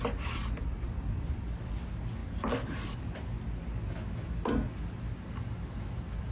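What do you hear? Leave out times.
A knife cutting raw chicken wings apart at the joints on a cutting board.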